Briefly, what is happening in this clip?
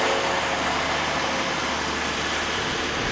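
A Class 153 diesel railcar running along the platform, its wheels clicking and knocking over the rails.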